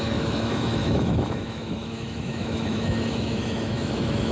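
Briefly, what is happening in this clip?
A steady machine engine drone with a constant hum, swelling in noisy surges a few times.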